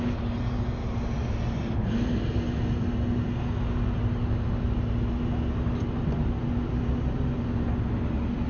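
Rotator tow truck's hydraulic system running under load as the boom or winch line is brought in: a steady whine held at one pitch over the noise of the running truck engine.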